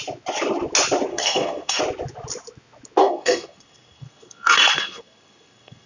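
A metal spoon scraping and stirring in an aluminium kadai of simmering curry, in short irregular strokes, with a louder clank about five seconds in.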